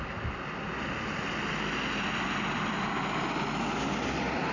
Soundscapes > Urban
Car passing by 7
car, tyres, driving, city